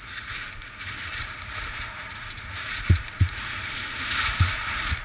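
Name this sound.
snow sliding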